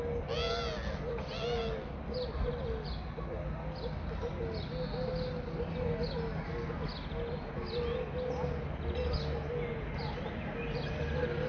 Soundscapes > Urban
Tarragona 13 May 2024 ext ambience
Sounds of pigeons or doves cooing, birds cawing and tweeting, and distant traffic in Tarragona, Spain in 2024. Recording device: Samsung smartphone.
birds, distant-traffic, doves, doves-cooing, pigeons, Spain, Tarragona